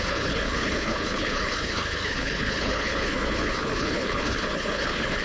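Motorcycle engine running steadily and loud as the bike rides over a rough, rocky dirt track.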